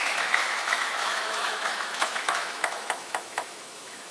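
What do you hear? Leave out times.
Arena applause dying away.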